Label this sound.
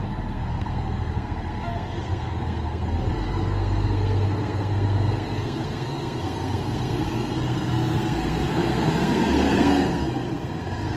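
fire engine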